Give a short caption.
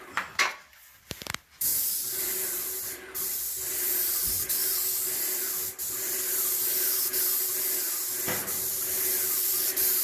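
Airless paint spray gun hissing steadily as it atomises paint onto a plywood ceiling. The hiss stops briefly a few times.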